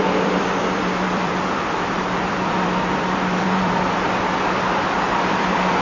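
Steady rushing noise and a constant low hum from an ICE 3 high-speed electric train running away along curved track.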